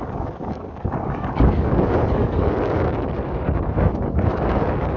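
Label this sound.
wind noise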